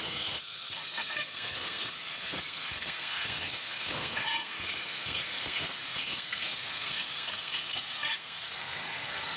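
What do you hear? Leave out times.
Handheld angle grinder grinding steel tube, its abrasive disc shrieking against the metal.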